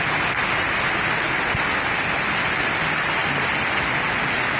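Steady rain falling on wet pavement and trees, with a few single drops ticking close by.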